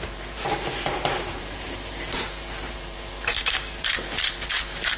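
Pepper mill grinding over raw chicken breasts in quick short twists, about three crunching strokes a second, starting about three seconds in; before that only faint handling sounds.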